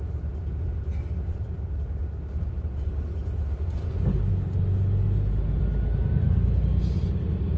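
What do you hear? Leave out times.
Bus driving along a road, heard from inside the cabin: a steady low rumble of engine and tyres.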